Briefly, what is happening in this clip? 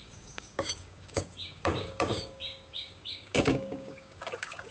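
Cleaver scraping the scales off a large Proma fish on a wooden chopping block: clusters of quick rasping strokes and knocks of the blade against the board, in bursts with short pauses between.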